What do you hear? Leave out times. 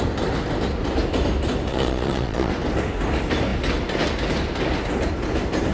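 NYC Subway 7 train of R188 cars arriving at an elevated station.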